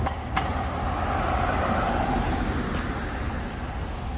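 Street traffic: a car passing on the road, its tyre and engine noise swelling and fading over a steady low rumble, with two light clicks near the start.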